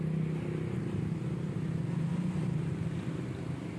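Honda Vario scooter's single-cylinder four-stroke engine running steadily through an aftermarket SKR racing exhaust at low throttle.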